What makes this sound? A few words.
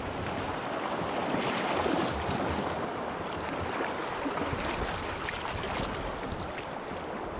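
river rapid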